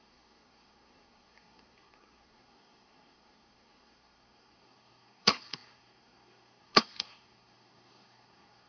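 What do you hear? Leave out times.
Bowtech compound bow being shot.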